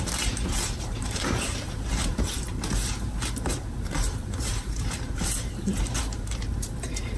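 Light rustling and scattered soft clicks of cut flour-tortilla pieces being tossed and mixed by hand with salt on a countertop.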